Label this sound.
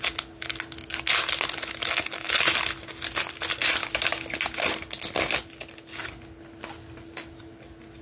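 card pack wrapper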